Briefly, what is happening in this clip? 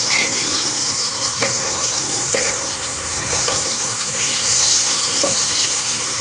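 Boiled, sliced mushrooms sizzling in hot oil in a kadai as a wooden spatula stirs them: a steady hiss.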